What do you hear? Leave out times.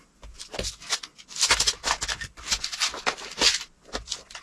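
Small plastic and metal RC kit parts being handled on a work mat, with a clear plastic compartment box of screws picked through.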